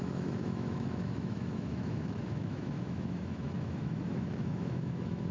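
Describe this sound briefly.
Vehicle running steadily under way, a loud constant rumble heard through a helmet-mounted camera's microphone.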